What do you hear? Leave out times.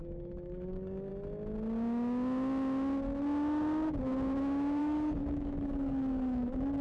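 Superbike engine running at a steady note.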